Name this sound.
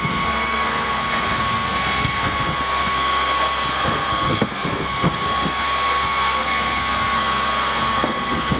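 fire engine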